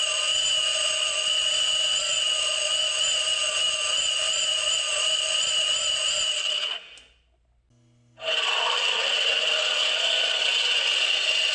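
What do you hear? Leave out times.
Motor-driven 3D-printed plastic gear train spinning at high speed in a water-filled housing, a loud, steady, high-pitched multi-tone whine.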